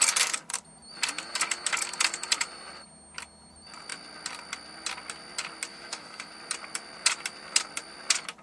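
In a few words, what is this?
marble lift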